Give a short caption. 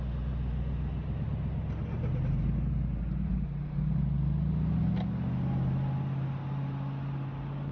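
Jet airliner engine noise: a steady roar as a twin-engine jet climbs away after takeoff.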